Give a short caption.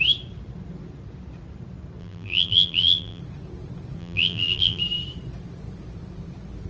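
A small bird chirping off and on in short bursts of two to four quick rising notes.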